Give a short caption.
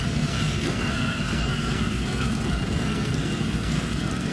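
Many motorcycle engines running together as a large column of bikes rides slowly past at low speed, a dense, steady wash of overlapping engine noise.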